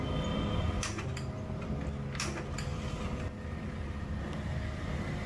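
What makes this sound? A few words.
laser printer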